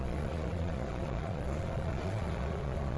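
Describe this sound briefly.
Scania K230UB single-decker bus under way, heard from inside the passenger saloon: a steady low drone from the rear-mounted diesel engine and drivetrain, with a faint whine above it and road noise.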